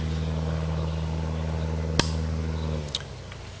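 A steady engine hum that drops slightly in pitch about a quarter second in and stops about three seconds in. A single sharp click comes about two seconds in, with a fainter one shortly after the hum stops.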